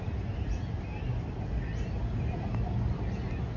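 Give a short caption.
Outdoor ambience: a steady low rumble with faint, short bird chirps scattered through it.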